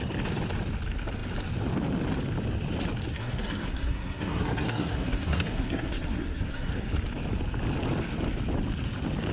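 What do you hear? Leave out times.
Wind buffeting the camera's microphone as a mountain bike rides fast down a dirt trail, with a steady low rumble from the tyres and scattered clicks and rattles from the bike over bumps.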